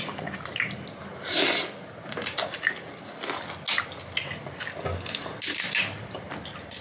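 Someone eating boiled jumbo prawns: wet chewing and biting with scattered sharp clicks and crackles, the loudest crackles about five and a half seconds in.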